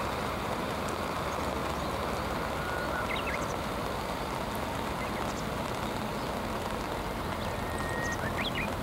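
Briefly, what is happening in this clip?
Steady hiss of river water under rain, with a few short, faint bird calls scattered through it.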